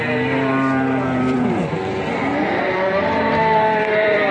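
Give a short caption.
Cattle mooing: a run of long, drawn-out moos, one after another and partly overlapping at different pitches from more than one animal.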